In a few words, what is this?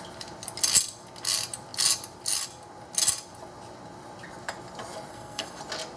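ratchet wrench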